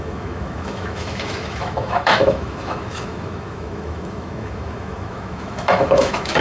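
Metal kitchen tongs clinking and knocking on dishes as chicken thighs are set onto a plate: one sharp knock about two seconds in, then a quick cluster of clatters near the end.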